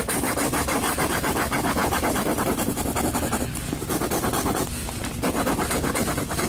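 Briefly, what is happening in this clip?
Mechanical pencil lead scratching rapidly back and forth across lined notebook paper laid on a binder, shading it in with a continuous scribble broken by a few short pauses.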